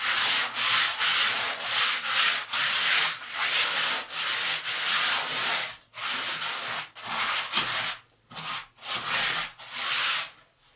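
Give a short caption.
Hand trowel scraping over a freshly laid wet cement floor as it is spread and smoothed, in repeated back-and-forth strokes.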